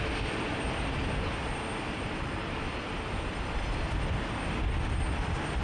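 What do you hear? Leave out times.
Jet engines of a taxiing Breeze Airways Airbus A220 at idle thrust: a steady rush over an uneven low rumble.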